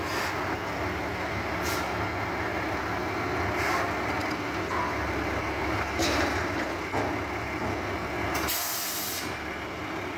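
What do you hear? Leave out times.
Heil Half/Pack Odyssey front-loader garbage truck running, with several short air-brake hisses.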